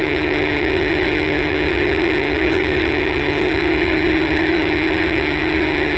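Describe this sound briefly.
Steady electrical hum and hiss.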